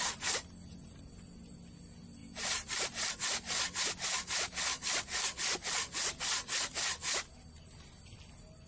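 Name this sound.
hand saw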